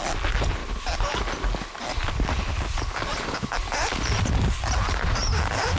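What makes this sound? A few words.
footsteps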